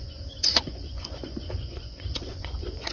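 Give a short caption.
Steady high chirring of insects.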